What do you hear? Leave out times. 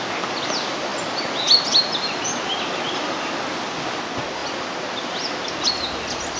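Small birds chirping and calling over a steady outdoor hiss.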